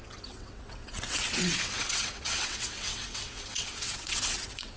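Close-miked chewing of soft cooked food: irregular small clicks and smacks of the mouth, with one brief vocal sound about one and a half seconds in, over a steady low electrical hum.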